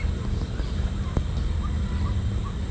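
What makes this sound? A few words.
animal call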